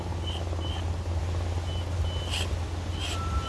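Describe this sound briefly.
Axial SCX24 Deadbolt micro crawler's small electric drivetrain whirring steadily as it crawls over rocks.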